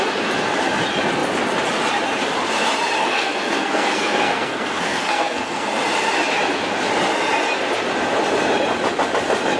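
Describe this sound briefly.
Double-stack intermodal train's well cars rolling past at close range: a steady clatter of wheels over the rail joints, with a wavering high-pitched squeal from the wheels on the rail.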